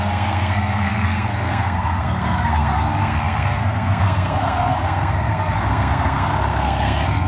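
A pack of stock cars racing around a short oval track, their engines running loud and steady together.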